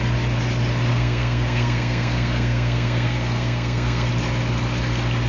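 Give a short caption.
Aquarium pump running: a steady low hum with an even water hiss over it.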